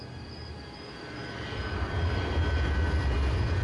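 A low rumble that swells up from about halfway through, with faint, steady, high thin tones above it.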